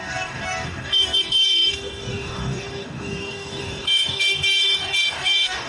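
Vehicle horns sounding over the low rumble of tractor engines: two loud blasts about half a second in, then a run of about five quick short toots near the end.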